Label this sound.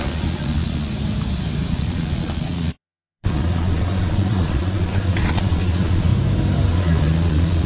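engine hum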